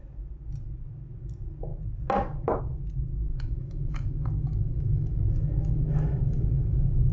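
Hand screwdriver working the screws out of a photocopier drum cleaning blade: scattered small metal clicks and clinks, with two louder knocks about two seconds in. A low hum underneath grows louder.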